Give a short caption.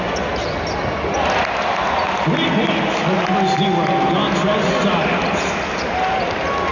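Basketball bouncing on the hardwood court amid steady arena crowd noise.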